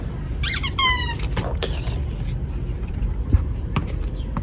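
A dog's squeaky toy squeaks twice in quick succession about a second in, the second squeak a clear, slightly falling tone. Light ticks and one sharp knock follow.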